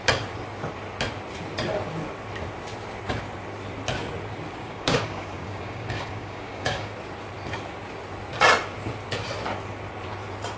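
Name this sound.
ladle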